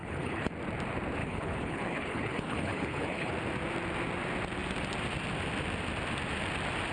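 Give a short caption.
Onboard sound of a Lotus 61 Formula Ford at speed on a flooded track.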